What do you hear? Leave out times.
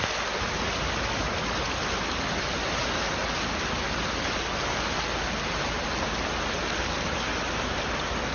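Muddy flash-flood torrent rushing through a street: a steady, even noise of fast-moving water.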